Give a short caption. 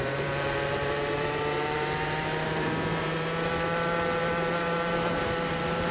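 Kid kart engine heard from on board at racing speed, its pitch climbing slowly along the straights and dropping sharply off the throttle into the corners, several times over.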